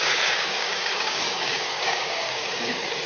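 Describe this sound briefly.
Outdoor forest ambience.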